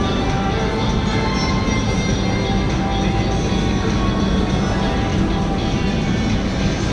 minsk, october square, underground lifelines - minsk, october square, metro